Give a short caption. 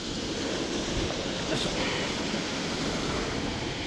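Small mountain stream rushing steadily, an even, fairly loud wash of flowing water, with a couple of brief faint knocks.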